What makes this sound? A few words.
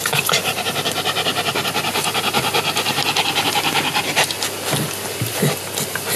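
dog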